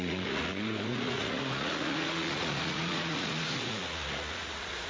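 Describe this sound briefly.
Engines of off-road 4x4 trucks revving hard under load in mud, pitch climbing and falling again and again. The sound comes in three separate takes, each cut off abruptly. The last take settles into a steady low running note with a couple of short revs.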